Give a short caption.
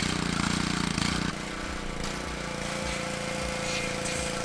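Small gasoline engine of a pressure washer running with a fast, even chug.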